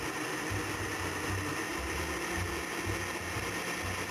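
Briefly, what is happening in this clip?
Countertop blender motor running steadily, puréeing strawberries and other fruit into a smoothie.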